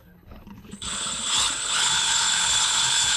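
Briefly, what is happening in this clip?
A Milwaukee cordless drill drives a small drill-powered water pump, pushing water through an air-conditioner condensate drain line to flush it. It starts with two short runs.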